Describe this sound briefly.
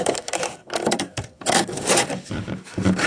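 Scraping and clicking as a thin blade pries apart the plastic case of a DECK Hassium mechanical keyboard.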